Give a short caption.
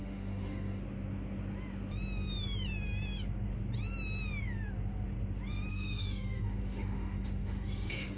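Young kittens mewing.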